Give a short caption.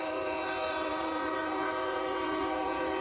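Pan Am freight locomotive's air horn blowing a series of blasts for a street grade crossing.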